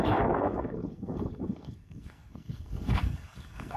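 Scuffs and knocks of a person scrambling up rocky ground on hands and feet, loudest in the first second, with a sharper knock about three seconds in.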